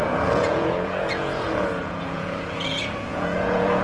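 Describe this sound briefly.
Ford Mustang engine held at high revs, its pitch rising and falling as the car spins donuts, with the rear tyres spinning and burning on the pavement.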